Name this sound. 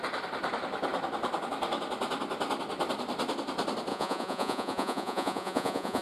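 steam train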